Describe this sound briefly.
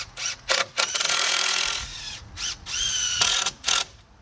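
Hammer driving nails into metal joist hangers on a wooden deck frame.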